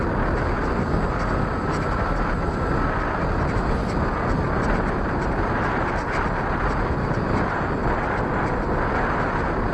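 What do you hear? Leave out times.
Onboard audio of an RC airplane in flight: a steady rush of air over the camera microphone.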